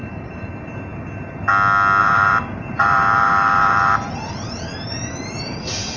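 Light-rail trolley horn sounding two blasts, each about a second long, the second a little longer, as the trolley approaches over the steady rumble of the car. A rising electric whine follows from the trolley.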